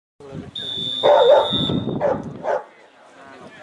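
A referee's whistle blown in one steady blast of about a second, over loud shouting from the pitch.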